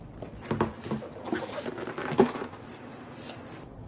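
Hard-shell zippered carrying case being handled over a cardboard box and set down on a table: rustling with a few knocks, the loudest about two and a half seconds in.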